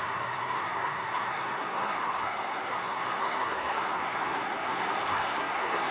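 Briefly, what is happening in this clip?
Jet airliner engines at takeoff power: a Boeing 777's roar builds and holds as it climbs out, with a slowly falling whine.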